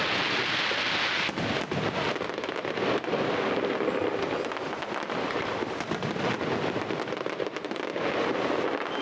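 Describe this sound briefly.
Professional aerial fireworks shells bursting in a dense, unbroken barrage of bangs, overlapping so closely that they run together.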